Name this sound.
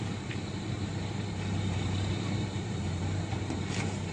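cat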